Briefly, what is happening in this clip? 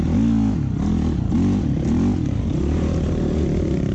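Enduro dirt bike engine running under load off-road, its revs rising and falling again and again as the rider works the throttle.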